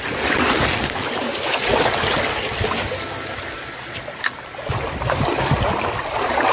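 Small waves washing and lapping over shore rocks, swelling and easing, with wind rumbling on the microphone. A single sharp click about four seconds in.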